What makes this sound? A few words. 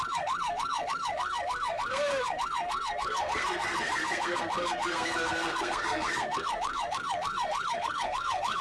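siren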